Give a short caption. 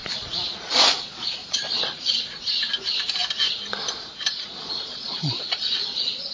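Scattered light metallic clicks and clinks as hands handle the metal fittings around a clutch cable in the engine bay.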